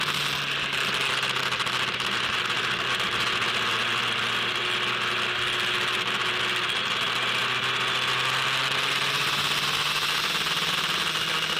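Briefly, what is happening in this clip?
Formula Ford single-seater engine heard onboard, running under a loud steady rush of wind and spray on the microphone.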